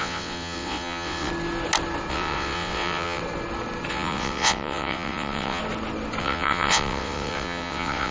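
A low, steady droning hum with faint, slowly shifting tones, broken by three sharp, loud clicks about two and a half seconds apart.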